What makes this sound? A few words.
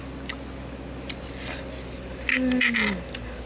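rattan fruit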